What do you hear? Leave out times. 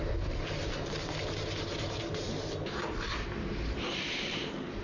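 A dish brush scrubbing a plate in a stainless-steel sink: a quick run of scratchy rubbing strokes, with a few sharp clacks of dishes.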